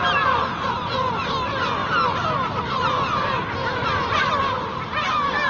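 A gull colony, mostly lesser black-backed gulls with their chicks, calling all at once: a dense chatter of many short, overlapping squeaky calls.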